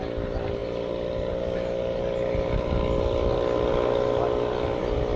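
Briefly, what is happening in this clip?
Motorboat engine, the modified Yasuka 500, running at a steady pitch out on the river and getting gradually louder as the boat approaches. Wind buffets the microphone.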